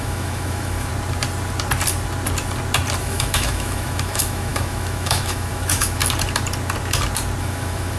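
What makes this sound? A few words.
keyboard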